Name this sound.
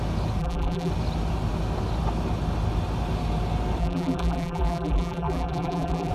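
tornado siren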